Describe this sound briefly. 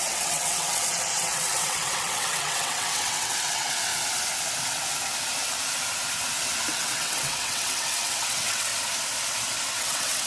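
A tap opened suddenly, sending a strong stream of water splashing into a plastic bucket; a steady rushing splash throughout.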